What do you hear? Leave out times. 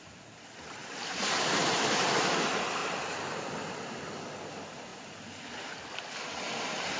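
Small waves on a calm sea washing up on a sandy beach.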